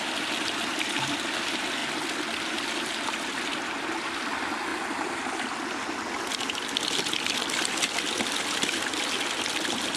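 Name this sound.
flowing water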